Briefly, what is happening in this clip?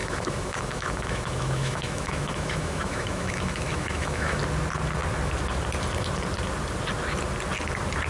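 A cat crunching dry kibble, a quick, irregular run of small crunches as it chews.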